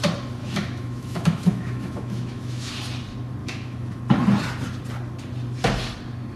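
Household items being handled around a kitchen trash can: a few light knocks and clicks and two short rustles, about two and a half and four seconds in, over a steady low hum.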